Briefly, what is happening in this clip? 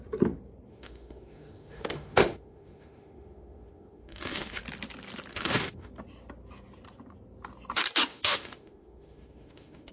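Unboxing sounds of a new espresso machine: cardboard packing and plastic wrap rustling and crinkling in irregular bursts, with a few sharp knocks of parts on the table.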